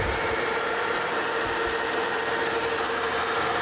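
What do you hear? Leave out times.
Metal lathe running steadily with a constant whine while a carbide boring bar cuts inside a spinning brass workpiece.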